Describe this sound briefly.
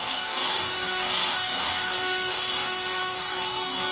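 CopterX 450 Pro electric RC helicopter hovering on a test flight: a steady, unchanging high whine from its motor and drivetrain over the whir of the rotor blades.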